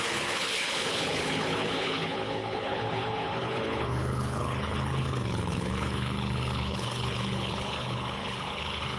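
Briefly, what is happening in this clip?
Small-block V8 nitrous drag-car engines running at the starting line.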